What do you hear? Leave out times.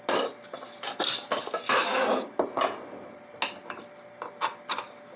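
Scattered light clicks, clinks and knocks as a steel all-thread rod and plastic threaded knob are screwed onto a wooden clamp block and the block is handled.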